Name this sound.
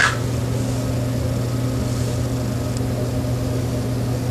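knocks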